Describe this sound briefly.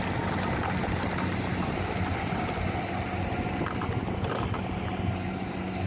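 Engine of a river sand boat running steadily under way.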